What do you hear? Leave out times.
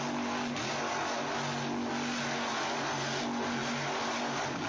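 Monster truck engine revving hard.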